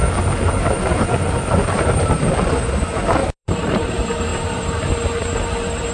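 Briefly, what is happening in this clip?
Steady mechanical rumble and hum of a car ferry under way, heard from its open vehicle deck.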